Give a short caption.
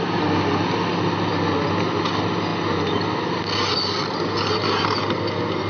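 Dump truck's heavy diesel engine running steadily.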